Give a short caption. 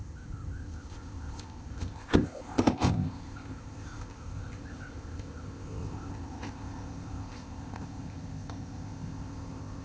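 Steady low engine rumble from scrapyard heavy equipment running.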